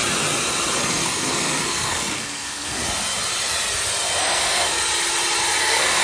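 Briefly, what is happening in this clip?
Battery-powered EGO leaf blower running, a steady rush of air with a faint whine that comes and goes, swelling and easing as it is aimed, used to blow water off a car's paint.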